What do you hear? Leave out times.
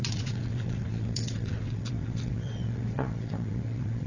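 Crispy fried breadcrumb crust of a 7-Eleven curry bread crackling and crunching in scattered small clicks as hands tear the bun apart, over a low steady hum.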